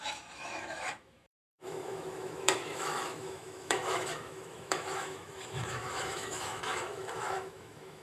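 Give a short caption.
A steel spoon scraping and clinking against a metal pot as milk is stirred while it curdles for paneer, in a string of sharp, irregular scrapes.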